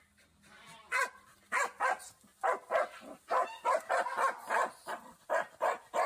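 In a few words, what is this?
dog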